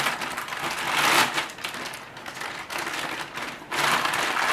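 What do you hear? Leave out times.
Thin plastic food bag crinkling and rustling as chicken breast is squeezed and worked in its marinade through the bag.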